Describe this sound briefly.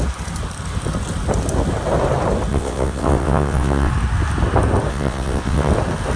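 Wind buffeting the microphone of a camera carried on a moving road bicycle: a loud, gusty rumble throughout.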